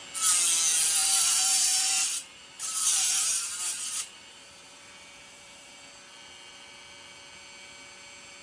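Rotary tool with a cutoff wheel, running at about 15,000 RPM, grinding into a steel pick blank in two spells of about two seconds and a second and a half. After that the wheel spins free with a steady motor hum.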